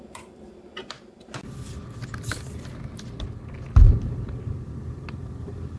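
Soft, scattered clicks of laptop keys or trackpad over a low room hum, which steps up about one and a half seconds in. One dull thump a little past three and a half seconds in is the loudest sound.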